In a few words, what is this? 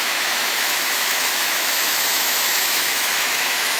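rain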